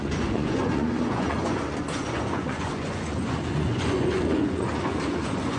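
Loaded timber stake wagons of a freight train rolling past close by: a loud rumble of wheels on rail, with repeated clicks and knocks as the wheels clatter over the rail joints.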